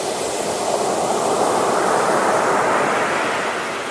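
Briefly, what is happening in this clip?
Sea waves surging and washing.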